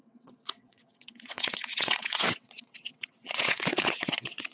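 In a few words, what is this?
booster pack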